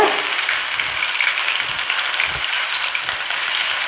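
Masala-coated barracuda pieces shallow-frying in hot oil in a pan: a steady sizzle with faint scattered crackles.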